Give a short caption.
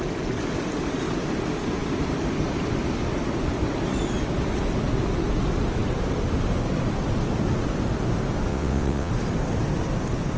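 Steady rush of flowing river water.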